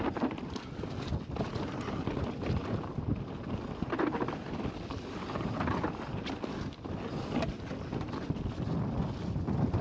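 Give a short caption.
SCOR 4060 ST mountain bike descending a dirt singletrack at speed, heard from a rider-mounted camera: wind rushing over the microphone, tyres rolling over dirt and dry leaves, and the bike rattling with frequent knocks over bumps.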